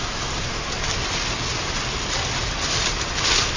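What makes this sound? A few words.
waterfall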